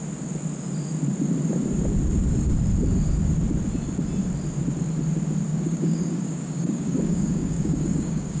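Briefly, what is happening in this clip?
Crickets trilling in one steady, unbroken high drone, with fainter insect chirps repeating lower down, over a low rumble.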